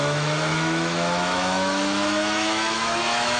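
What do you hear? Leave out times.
Porsche 911 flat-six engine doing a power run on a four-wheel-drive chassis dynamometer.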